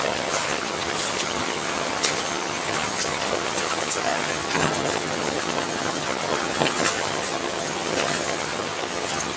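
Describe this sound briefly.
Heavy rain falling steadily, a dense hiss with many sharp close taps of drops striking.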